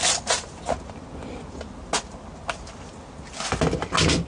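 Scattered small clicks and taps from handling a wire and a small metal U-crimp terminal, with a louder cluster of taps and rustling about four seconds in.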